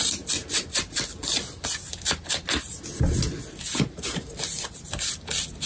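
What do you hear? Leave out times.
Paper and card being handled on a craft table.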